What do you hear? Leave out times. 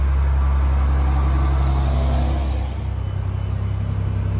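Diesel farm tractors towing carnival floats drive slowly past, their engines running steadily.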